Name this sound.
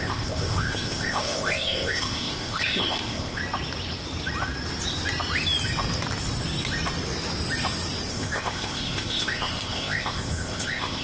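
birds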